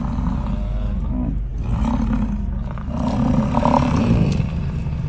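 A rutting bull bison bellowing: long, low, rumbling roars, one after another with short breaks between them.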